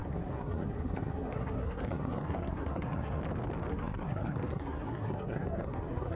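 Wind buffeting the microphone: a loud, steady low rumble with no let-up.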